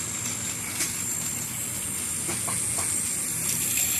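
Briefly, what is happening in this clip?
Micro battery-powered toy train running on plastic track: the steady, quiet, high-pitched whir of its tiny TrackMaster-type electric motor and gears, with a few light clicks.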